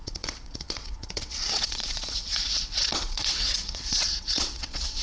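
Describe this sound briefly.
Plastic wrapper of a Ritter Sport chocolate bar crinkled and squeezed right against a microphone.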